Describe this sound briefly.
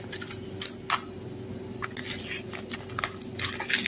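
Handling of a new zippered wallet during unboxing.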